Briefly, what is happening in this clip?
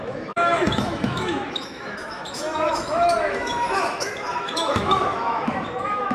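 Live gym sound of a basketball game: a ball bouncing on the hardwood court among indistinct shouts and calls from players and spectators, echoing in the gymnasium.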